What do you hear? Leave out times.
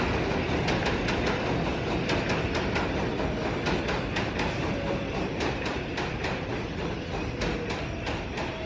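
R188 subway train on an elevated steel track pulling into a station. Its wheels give a steady rumble with rapid clicking over the rail joints, and the clicking thins out as the train slows.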